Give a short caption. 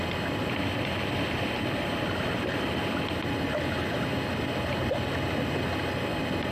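Steady rush of wind and choppy lake water against the boat carrying the recorder, with a few faint clicks.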